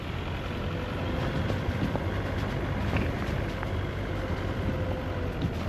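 Car on the move: steady engine and road rumble, with a few faint light knocks.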